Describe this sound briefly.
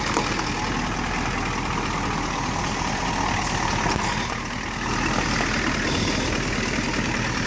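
Engine of a Ford Econoline ambulance running steadily as the van is manoeuvred back and forth to park.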